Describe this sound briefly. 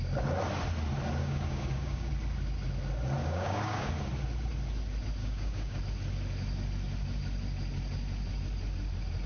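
Toyota AE86's 4A-G four-cylinder engine running.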